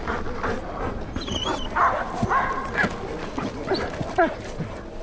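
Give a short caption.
Service dogs whining and yipping in short, high calls, some of them gliding in pitch.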